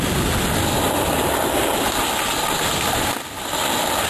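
Steady rough rushing and scraping of a snowboard sliding over rock-hard snow, mixed with wind buffeting the camera microphone. The noise drops away briefly about three and a half seconds in.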